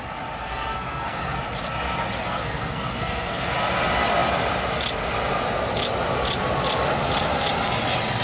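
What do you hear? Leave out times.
Large twin-engine jet airliners on final approach passing low overhead: a continuous jet engine noise with whining tones that slowly fall in pitch.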